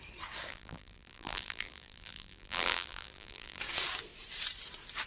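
Footsteps crunching and rustling through dry leaf litter and twigs, in uneven steps.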